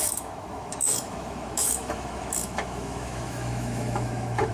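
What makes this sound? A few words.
ratchet wrench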